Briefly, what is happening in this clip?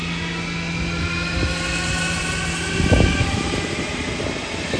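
A train moving through the station.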